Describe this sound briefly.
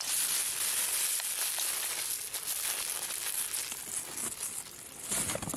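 Hands mixing and crumbling fish bait in a steel bowl, with irregular crackling, scrunching and clicking handling sounds.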